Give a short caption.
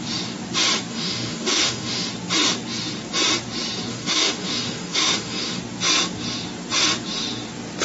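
A man doing the quick out-breath pranayama exercise.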